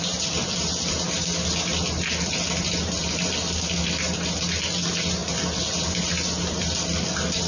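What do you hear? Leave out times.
Shower head spraying water onto hands being rubbed together, a steady hissing spray with splashing.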